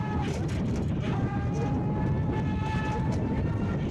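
A vehicle horn sounded twice in long, steady high notes, the second held about two seconds, over the steady rumble and wind of a ride along a road.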